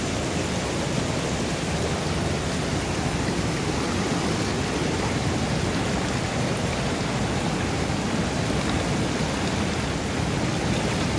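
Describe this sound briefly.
Steady rush of fast-flowing river water, an even noise that never breaks.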